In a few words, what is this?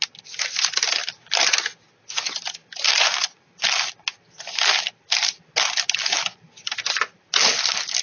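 ink pad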